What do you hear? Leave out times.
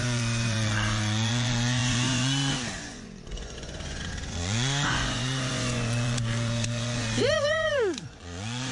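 Gas chainsaw cutting through fallen logs in four long passes, its pitch held steady under load and falling back to idle between cuts.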